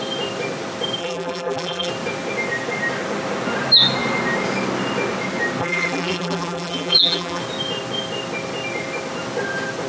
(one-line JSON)
{"title": "106台灣台北市大安區通化街171巷9-1號 - Chang-Ru Yang playing iPad2", "date": "2012-10-21 00:16:00", "description": "Chang-Ru Yang was playing app game on iPad2", "latitude": "25.03", "longitude": "121.55", "altitude": "17", "timezone": "Asia/Taipei"}